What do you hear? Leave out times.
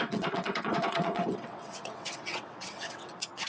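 Rusted stock Honda S2000 front bumper support bar being wrenched and wiggled free of its stuck mounts by hand: repeated metal clanks, knocks and scraping with short metallic rings.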